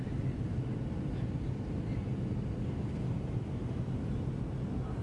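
Boeing 737 cabin noise during descent: a steady low rumble of engines and rushing air through the fuselage, even in level throughout.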